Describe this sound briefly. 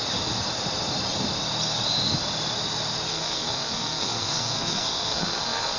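Crickets trilling in a continuous high-pitched chorus.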